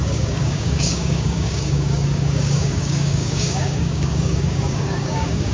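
A steady low motor-like hum, as of a vehicle engine running, with a few faint, brief hissy sounds higher up.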